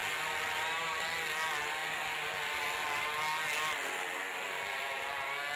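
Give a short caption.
Small motorcycle engines running hard as the bikes circle a vertical wooden wall. The engine pitch wavers up and down without a break.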